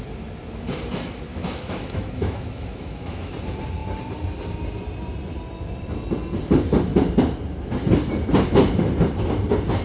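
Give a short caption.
Hankyu Kobe Line electric train heard from inside the carriage as it pulls away and gets up to speed. A faint rising whine comes first.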